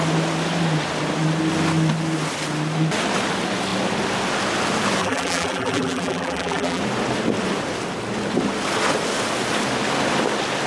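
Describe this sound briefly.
Multiple outboard engines on a center-console boat running hard through rough inlet water, a steady engine hum over crashing wake and spray, with wind buffeting the microphone.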